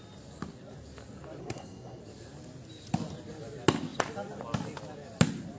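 A volleyball being struck by hand during a rally: a string of sharp slaps, the loudest about three and a half and five seconds in, over crowd voices.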